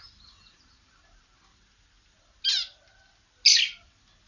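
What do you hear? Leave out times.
Caged budgerigars and cockatiels calling.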